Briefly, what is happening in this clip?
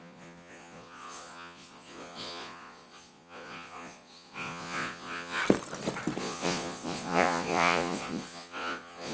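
A greyhound and a poodle play-fighting, with dog vocal noises and scuffling that come in three louder bouts.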